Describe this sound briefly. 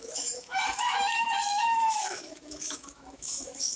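Plastic bag crinkling and rustling as ripe jackfruit is pulled apart by hand.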